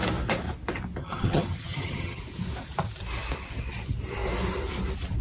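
Fibre exhaust heat wrap being wound tightly by hand around a motorcycle's chrome exhaust header pipe: faint rubbing and scratching of the cloth against the pipe, with light clicks about half a second and a second in.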